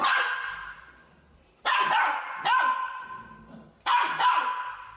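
Spring doorstop twanged by a puppy's paws: sharp boings that ring and fade over about a second, in three bursts of one to three twangs each, with a golden retriever puppy's short barks mixed in.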